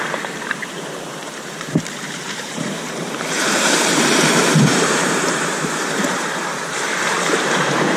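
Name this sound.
sea waves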